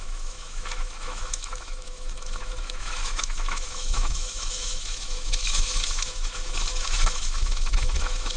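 Mountain bike descending a rough dirt and rock trail at speed: tyres running over loose dirt and stones, with frequent knocks and rattles from the bike over bumps, and heavy wind rumble on a helmet camera's microphone.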